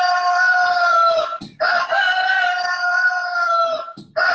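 A man's voice holding long, high, steady falsetto notes, each about two seconds, with short breaks between, like a rooster crowing. One note ends early on, a second runs through the middle and a third begins near the end.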